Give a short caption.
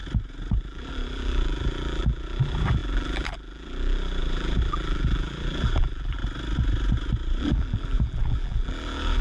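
Dirt bike engine running and revving while being ridden over rough, rocky ground.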